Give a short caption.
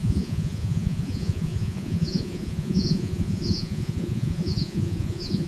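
Evening field ambience.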